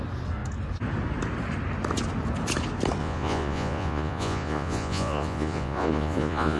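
Sharp knocks of a tennis ball being hit and bouncing during doubles play, a few scattered hits with the loudest a little past the middle, over faint voices and a steady low background hum.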